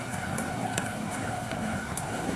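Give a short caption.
Railway level-crossing alarm sounding with a steady two-part tone, while a departing Meitetsu 100 series electric train clatters over the rails with scattered clicks.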